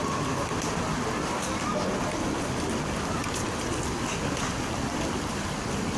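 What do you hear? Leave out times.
Street ambience with a car passing by.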